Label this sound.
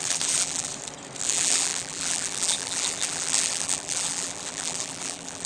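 plastic bag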